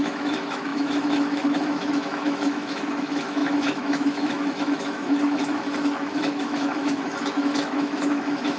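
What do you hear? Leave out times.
Steady rush of water with a constant low hum and fine crackling.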